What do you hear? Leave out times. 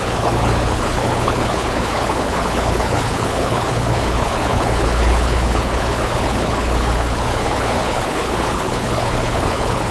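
Steady, even hiss of an ambience noise bed.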